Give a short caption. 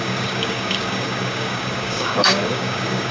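Close-up eating sounds: small mouth smacks and clicks as balut and fried chicken feet are eaten by hand.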